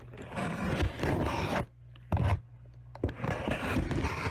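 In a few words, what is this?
packing tape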